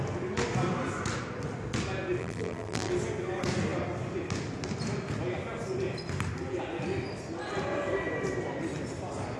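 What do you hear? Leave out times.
Basketballs bouncing again and again on a hardwood gym floor.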